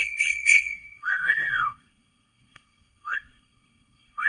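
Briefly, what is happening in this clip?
Indian ringneck parakeet whistling: a string of short whistled notes, most of them sliding down in pitch.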